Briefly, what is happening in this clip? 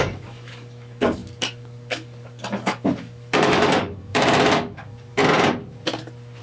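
Sheet-metal work on a Triumph TR6's driveshaft tunnel panel as it is bent into shape and spot-welded. Many short clicks and knocks on the steel are heard.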